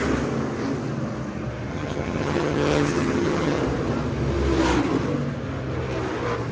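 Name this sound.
race car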